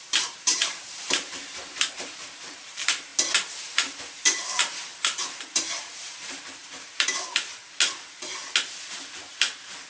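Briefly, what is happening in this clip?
Kitchen knife chopping on a steel plate.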